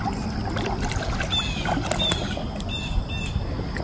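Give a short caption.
River water sloshing and splashing as a hooked smallmouth bass is played in close to a wading angler and reached for by hand.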